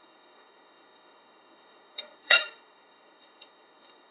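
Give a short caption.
Eating sounds: scattered faint clicks of a fork against a plate and of chewing fried chicken.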